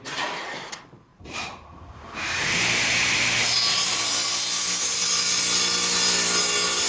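A few short strokes of a hand plane shaving wood, then a radial arm saw starts with a steady motor hum and, from about four seconds in, cuts into wood, louder and brighter.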